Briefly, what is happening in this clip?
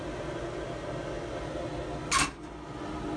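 Sandblast cabinet running, a steady mechanical drone.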